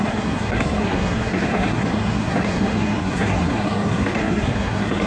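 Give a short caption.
Double-stack intermodal container freight train rolling past: a steady noise of steel wheels on the rails, with frequent small clicks over the joints.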